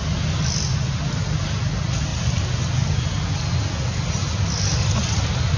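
Steady low outdoor rumble, with a faint high chirp twice.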